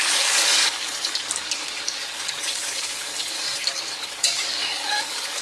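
Cubes of Japanese tofu deep-frying in hot oil in a wok, a steady hiss with fine crackling. The hiss drops suddenly about a second in and carries on more softly.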